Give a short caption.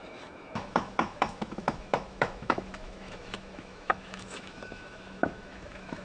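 Hand hammer knocking wood and stone into place while patching a hole in a dry-stone wall: sharp knocks in runs of several quick blows, with pauses between the runs.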